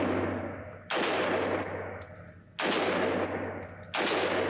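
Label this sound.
rifle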